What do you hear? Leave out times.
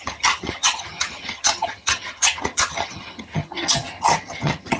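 Close-miked chewing of cooked ostrich kidney.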